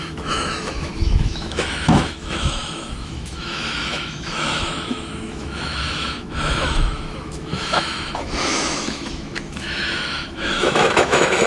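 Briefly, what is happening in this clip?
Metal tools and hardware clinking and knocking as they are handled in a toolbox.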